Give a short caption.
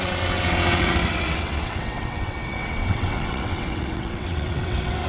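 Gaui Hurricane 425 electric RC helicopter in flight.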